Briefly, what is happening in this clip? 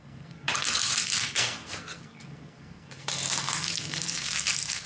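Wrappers of surprise eggs and candies crinkling and rustling in bursts as they are torn and unwrapped by hand, with short clicks of plastic between.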